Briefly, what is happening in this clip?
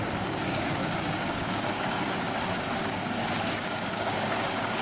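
Rice combine harvesters running steadily under load while cutting rice: a loud, continuous mechanical din from the engine and the cutting machinery, with a faint steady high whine above it.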